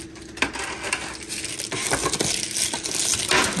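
Clear plastic packaging being handled, crinkling and rustling in scattered small crackles, with one sharp knock about three and a half seconds in.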